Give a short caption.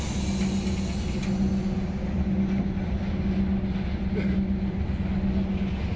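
EP1M electric locomotive standing with a steady electrical hum.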